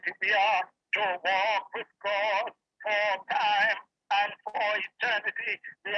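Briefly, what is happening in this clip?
A person speaking over a video-call connection, in short phrases with brief pauses.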